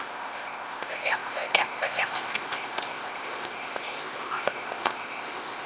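Futsal ball being kicked on artificial turf: sharp strikes about one and a half seconds in and twice close together near the end, with short shouts from players over a steady background noise.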